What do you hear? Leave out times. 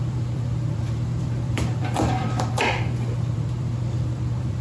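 A large kitchen knife working through a tough spaghetti squash on a wooden cutting board: a few short, separate crunches and knocks.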